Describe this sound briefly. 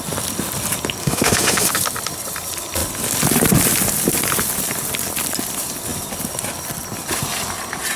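Irregular knocks and scrapes of manual work with hand tools.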